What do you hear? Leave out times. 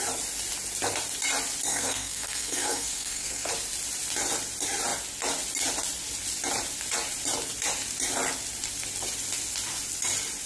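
Sliced onions and green chillies sizzling as they sauté in hot oil in a non-stick kadai, with a spatula scraping and tapping against the pan again and again as they are stirred.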